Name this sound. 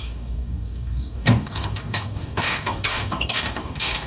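ratchet wrench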